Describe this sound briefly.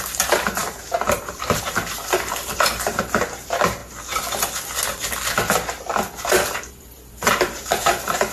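Wire whisk beating a thick rice-flour and tapioca batter in a plastic bowl: rapid, uneven clicks and scrapes of the wires against the bowl.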